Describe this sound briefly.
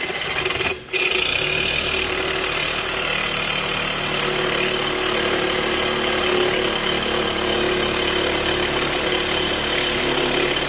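Cordless reciprocating saw cutting through the rusted steel inlet pipe of a catalytic converter, running steadily.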